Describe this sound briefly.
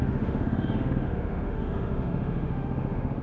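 KTM Duke 200's single-cylinder engine running steadily as the motorcycle pulls away from a standstill and rides through a junction.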